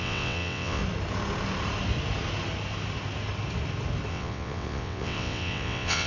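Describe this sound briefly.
A motor running steadily with a low hum, among general workshop noise.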